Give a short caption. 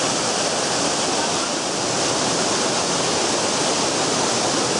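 Steady loud rush of surf and moving water with wind on the microphone.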